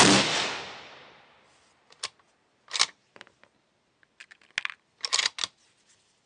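A single shot from a Sabatti Tactical EVO bolt-action rifle in 6.5 Creedmoor fitted with a muzzle brake: sharp and loud, with a ringing tail that fades over about a second and a half. After it comes a run of light metallic clicks and clatters as the rifle is handled and a cartridge is picked from the box.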